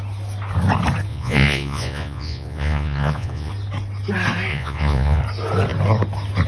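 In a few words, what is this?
dog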